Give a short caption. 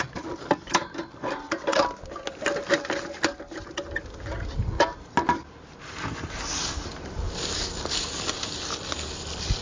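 Dry pine straw rustling and crackling as it is handled and packed into a metal bee smoker, with sharp clicks and clinks from the smoker's hinged lid and can.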